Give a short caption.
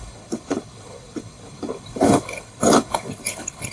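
Irregular sharp knocks and small metallic clinks of ice-climbing gear: ice tools and crampons striking ice or rock, with hardware jangling.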